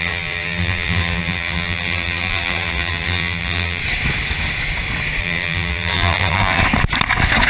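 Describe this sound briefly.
Small motorboat running at speed: a steady engine drone mixed with wind and water rush.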